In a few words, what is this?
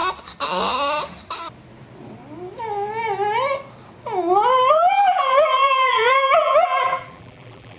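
dog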